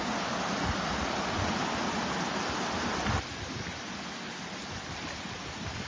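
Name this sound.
stream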